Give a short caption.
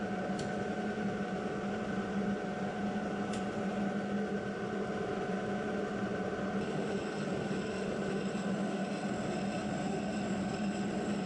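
Kearney & Trecker horizontal milling machine running with a steady gear whine.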